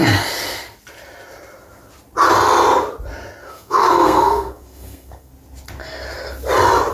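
A man breathing heavily, four loud breaths spaced a second or two apart, as he catches his breath after a set of shoulder exercises.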